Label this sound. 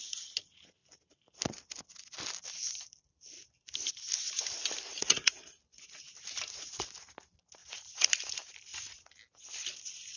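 tape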